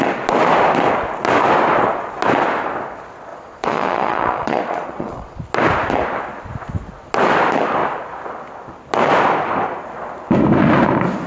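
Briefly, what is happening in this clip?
A 30-shot 16mm consumer firework barrage cake firing its shots in steady succession.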